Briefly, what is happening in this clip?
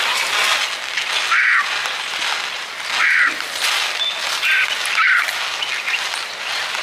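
A row of standing matchsticks burning: match heads flaring one after another, with a few sharp crackles later on. Birds chirp now and then in the background.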